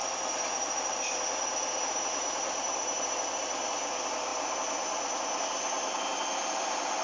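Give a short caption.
Hoover front-loading washing machine spinning: a steady motor and drum noise with a high whine that slowly rises in pitch as the drum speeds up. A few sharp clicks stand out.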